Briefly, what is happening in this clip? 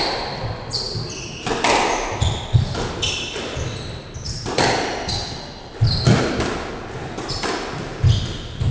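Squash rally: the ball cracking off the rackets and court walls at irregular intervals, with players' shoes squeaking on the wooden court floor. The hits echo in the enclosed court.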